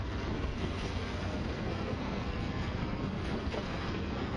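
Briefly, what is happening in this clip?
Loaded crude oil tank cars rolling past on steel wheels: a steady rumble of wheels on rail, with a faint steady low hum underneath.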